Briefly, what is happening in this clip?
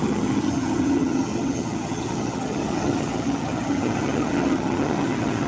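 A 2003 E-One Cyclone/Saulsbury heavy rescue fire truck drives past and pulls away.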